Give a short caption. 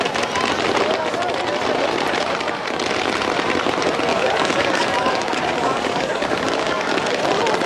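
A crowd of spectators chattering while fireworks burn.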